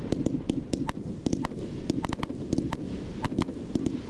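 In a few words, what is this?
fireworks cake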